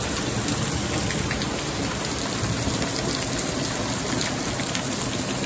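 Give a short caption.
Heavy thunderstorm rain pouring steadily, with thunder.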